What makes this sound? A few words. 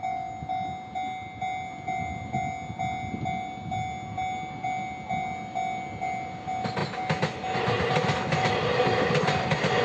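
crossing bell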